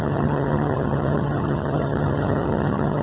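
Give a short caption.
Steady road, engine and wind noise inside the cab of a motorhome driving along a highway.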